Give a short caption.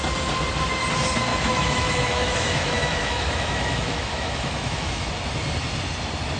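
Freight train passing.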